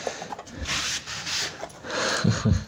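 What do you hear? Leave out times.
Small electric (dynamo) motor of a homemade cardboard remote-control toy car whirring steadily as the car drives.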